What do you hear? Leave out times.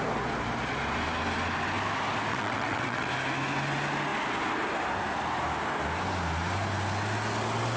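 Steady highway traffic noise from passing cars and trucks, with tyre noise throughout.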